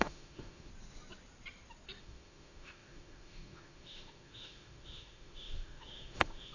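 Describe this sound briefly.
Helmeted guineafowl calling.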